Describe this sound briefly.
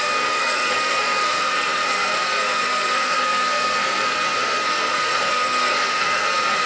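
Embossing heat gun blowing steadily.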